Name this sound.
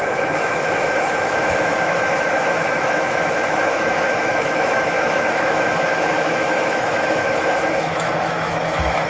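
lathe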